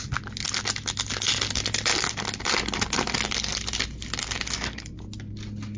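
Wrapper of a Topps Chrome baseball card pack being torn open and crinkled by hand, a dense crackle for about five seconds that stops near the end.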